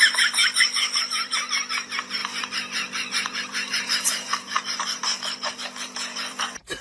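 Ostriches pecking rapidly at a plastic basin worn over a person's head, giving a fast, steady rattle of sharp taps, several a second. The taps stop just before the end.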